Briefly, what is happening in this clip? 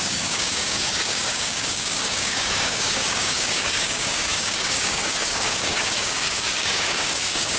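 Flame-cutting torches on a CNC profile-cutting machine cutting steel plate.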